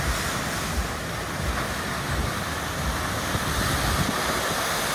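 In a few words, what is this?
ocean waves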